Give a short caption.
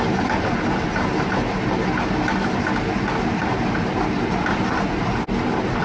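A pan of butter, mushrooms and rhubarb sauce with cream just poured in, sizzling and bubbling on a gas burner with irregular small pops and crackles, over a steady low hum.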